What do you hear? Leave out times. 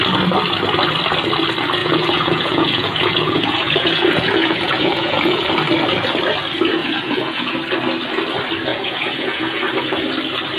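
Aquarium water circulating.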